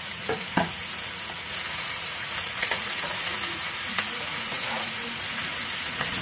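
Potatoes and peas sizzling in a pot while fresh fenugreek leaves are stirred in with a wooden spatula, with a few knocks of the spatula against the pot.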